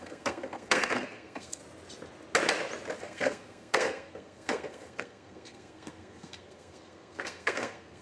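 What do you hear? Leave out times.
Irregular knocks and clatters of a bundle of long EcoStud wall studs being picked up, stood on end and carried.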